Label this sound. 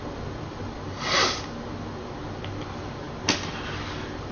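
clicks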